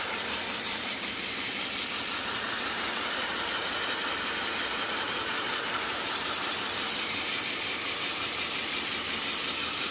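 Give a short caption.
Electric diamond core drill on a stand running steadily, its large water-cooled core bit grinding down through asphalt under the weight of the feed handle.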